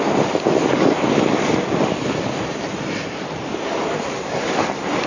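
Fat bike's wide, low-pressure tires rolling through soft fresh snow, a steady noise with wind on the microphone.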